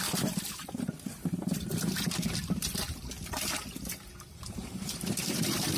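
Sweet potatoes dropped by hand into a large aluminium pot of water, making a run of irregular splashes.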